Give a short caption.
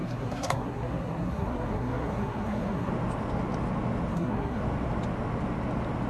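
Cabin noise of a JR West 500 series Shinkansen running at speed.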